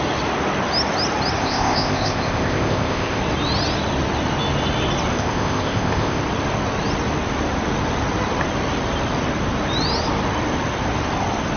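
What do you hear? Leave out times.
Steady outdoor background noise like distant traffic, with short high rising bird chirps scattered through it, some in quick runs, and a thin steady high whine.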